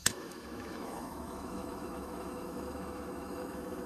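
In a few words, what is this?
blowtorch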